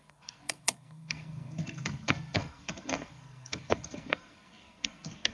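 Typing on a computer keyboard: a quick, irregular run of key clicks as a short name is typed in.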